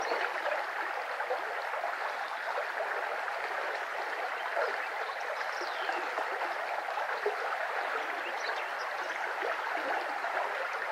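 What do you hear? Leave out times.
Shallow brook flowing steadily, an even rush of running water.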